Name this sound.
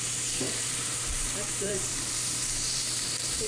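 frying meat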